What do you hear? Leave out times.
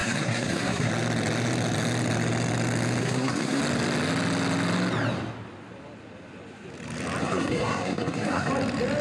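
Supercharged engine of a pulling truck running at high revs under full load as it drags a weight sled, its pitch wavering and slowly climbing.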